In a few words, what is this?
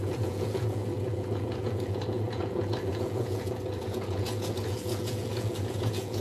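meat grinder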